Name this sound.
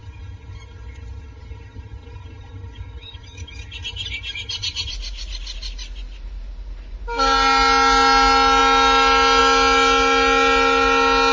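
train horn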